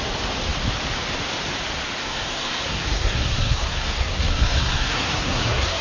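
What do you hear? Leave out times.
River waterfall pouring over a rock ledge onto the beach, together with ocean surf washing in: a loud, steady rushing of water.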